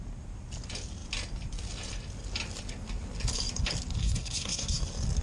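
Metal clinking and rattling as a trailer's steel safety chain and hitch hardware are handled, a run of short clinks that comes thickest around the middle.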